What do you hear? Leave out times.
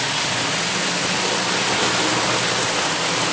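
Several O gauge model trains running at once on three-rail track loops: a continuous, even rolling noise of wheels on rail and electric motors.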